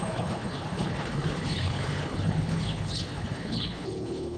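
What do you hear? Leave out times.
Outdoor street ambience: a steady rush of traffic noise with birds chirping now and then.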